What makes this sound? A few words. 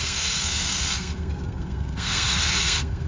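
airbrush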